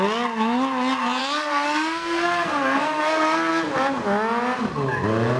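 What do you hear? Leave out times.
Campagna T-Rex three-wheeler's BMW inline-six engine revved up and down hard while the car spins in a burnout, rear tyre squealing.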